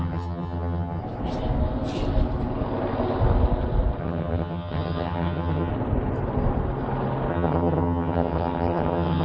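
Light single-rotor helicopter flying low overhead: a steady drone of rotor and engine.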